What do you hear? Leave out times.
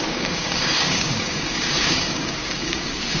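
Vegetable broth sizzling and sloshing in a hot cast-iron Dutch oven as a wooden spoon stirs it.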